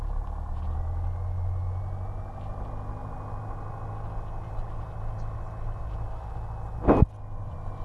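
Piper Cherokee's piston engine and propeller running steadily at low power, heard as a low drone through a Bose A20 aviation headset's microphone and intercom. A faint high whine slowly rises and then eases back, and there is a single sharp click about seven seconds in.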